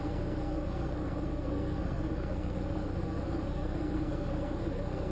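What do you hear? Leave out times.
Steady drone of a Diamond light aircraft's piston engine and propeller, heard from inside the cockpit on the base leg of a landing approach.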